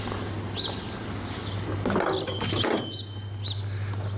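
Cardboard packaging and packing material handled during an unboxing: a few sharp knocks and rustles about two seconds in, with small birds chirping now and then.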